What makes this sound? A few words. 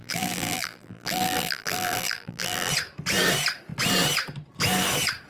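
power tool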